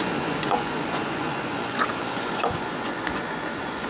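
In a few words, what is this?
test probe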